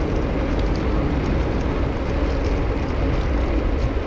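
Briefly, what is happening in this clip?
Road traffic and wind rushing over a bicycle-mounted action camera's microphone while cycling: a steady noisy rush with a strong low rumble.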